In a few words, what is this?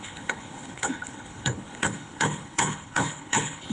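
bamboo knocking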